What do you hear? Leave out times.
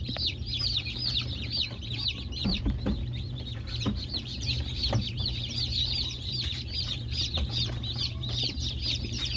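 Many young chicks peeping all at once, a constant overlapping stream of short high cheeps, over a steady low hum.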